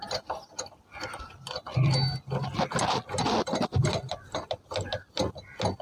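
Screwdriver working a bolt on a Honda CD 70 cylinder head: a string of light, irregular metal clicks and taps.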